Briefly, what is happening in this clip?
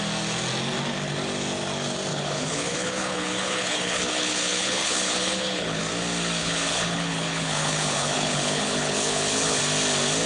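Turbocharged two-wheel-drive pulling truck's engine at full throttle, dragging a weight-transfer sled.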